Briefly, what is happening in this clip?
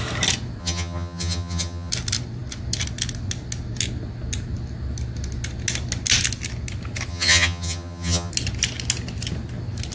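Small hard-plastic toy parts clicking and rattling as a Transformers Generations Skullgrin action figure and its launcher accessory are handled and snapped together. Scattered light clicks.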